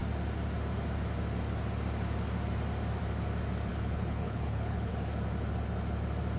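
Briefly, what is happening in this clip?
A BMC Belde city bus's Cummins ISBe 6.7 diesel engine idling steadily, heard from inside the passenger cabin.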